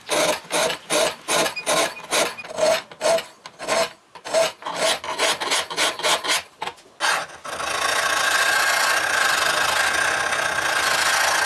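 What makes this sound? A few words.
file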